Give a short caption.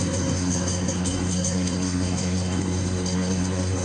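A vehicle's engine running steadily at cruising speed, heard from on board as a constant low drone with road noise.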